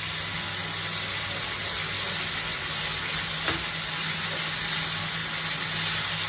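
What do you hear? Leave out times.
Onion, tomato and spice masala sizzling in a frying pan on a gas burner as it cooks down, stirred with a spoon.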